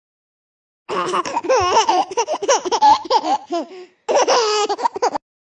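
High-pitched laughter in two bursts: a long one starting about a second in, then a shorter one after a brief break, with the pitch wavering up and down.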